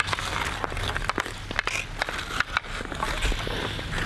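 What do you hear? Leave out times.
Ice skate blades scraping and gliding on outdoor rink ice, with many sharp clacks of hockey sticks hitting the ice and puck.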